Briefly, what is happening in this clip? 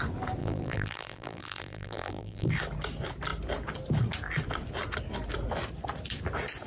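Close-miked chewing and biting of curried meat: wet mouth smacks and sharp crunches at an uneven pace.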